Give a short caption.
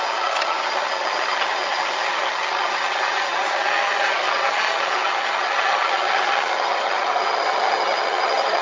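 DJI Phantom quadcopter's four electric motors and propellers whining steadily as it hovers and flies.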